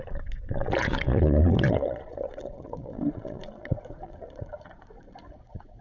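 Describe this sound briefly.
Underwater sound on a freediving descent, heard through a mask-mounted camera.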